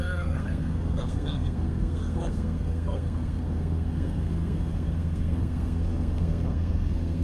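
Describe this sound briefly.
Motorcycle engine running at a steady cruise, a constant low hum with wind and road noise over it.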